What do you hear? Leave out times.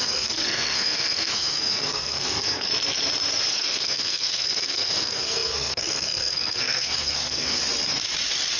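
Long chains of plastic toy dominoes toppling: a fast, continuous clatter of light clicks.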